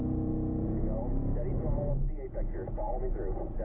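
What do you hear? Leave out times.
A Corvette's V8, heard from inside the cabin, pulling under throttle in fourth gear.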